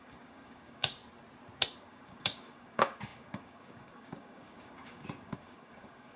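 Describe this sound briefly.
Rotary function selector of a UNI-T UT15B Max multimeter clicking from one detent to the next.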